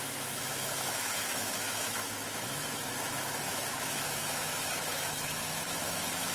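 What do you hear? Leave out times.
Engine of a Jeep Grand Cherokee on American Track Truck rubber track conversions, working through slush. Its pitch rises and falls again and again with the throttle, over a steady hiss.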